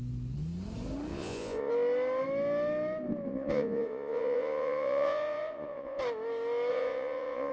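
Lexus LFA's 1LR-GUE 4.8-litre V10 accelerating hard through the gears. The revs climb fast from low in the first second or so, then keep rising, broken by two quick upshifts. Each upshift is a brief dip in pitch with a sharp crack, one a little before halfway and one near the end.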